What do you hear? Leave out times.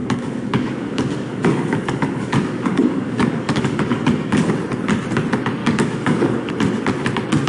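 Several basketballs dribbled on asphalt, the bounces laid out in a quick rhythm as a percussion routine.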